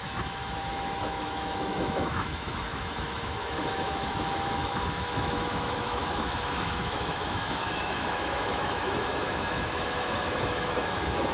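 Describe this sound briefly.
Mumbai suburban electric local train running, a steady rumble under a constant hum of several tones.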